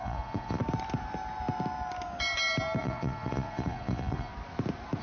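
Aerial fireworks display: a rapid run of bangs and crackles from bursting shells, with long whistling tones running underneath. A short bell-like chime rings out about two and a half seconds in.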